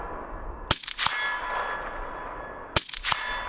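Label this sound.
rifle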